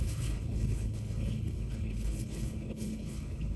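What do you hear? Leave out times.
Blue paper towel rustling faintly as it wipes a gun-cleaning rod.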